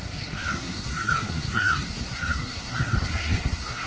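A bird calling one clear, arched note over and over, about twice a second, stopping near the end, over a steady low rumble.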